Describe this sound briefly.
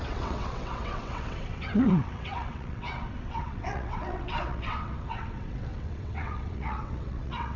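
A dog yipping and whining in a string of short calls, with a few falling whimpers, over a steady low engine hum.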